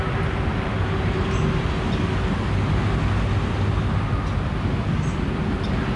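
BNSF diesel freight locomotive approaching slowly at a distance, its engine a steady low rumble.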